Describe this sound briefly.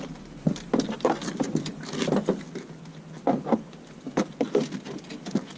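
Irregular knocks, taps and clatter of fishing rods being handled and pushed into an SUV's back seat.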